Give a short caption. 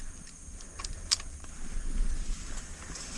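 Scattered rustles and crackles of grass, twigs and a leafy camo suit brushing past as a bowhunter creeps through brush, over a low rumble.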